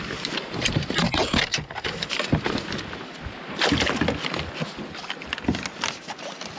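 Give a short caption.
Irregular splashes and knocks: two hooked fish splashing at the surface beside a plastic fishing kayak while the landing net and rod are handled against the hull.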